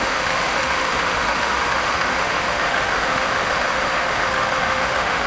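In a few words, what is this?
tractor engine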